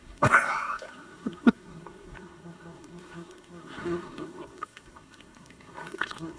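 An insect buzzing in a low, steady drone for several seconds. About half a second in there is a brief higher-pitched sound, and shortly after it a sharp click.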